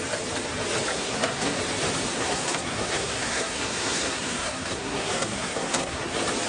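Automatic CNC screen printing machine for jars running: a steady mechanical whir with sharp clicks and clacks at uneven intervals as it indexes and prints.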